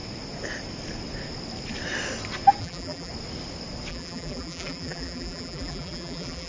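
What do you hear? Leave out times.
Steady high-pitched insect chirring, like crickets.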